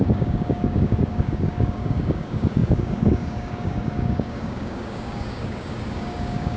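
A large container ship passing close by: a low, uneven rumble with a faint steady hum that drops out and returns. Gusts of wind buffet the microphone.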